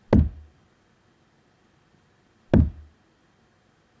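Two steel-tip darts striking a bristle dartboard, each a short sharp thud, about two and a half seconds apart.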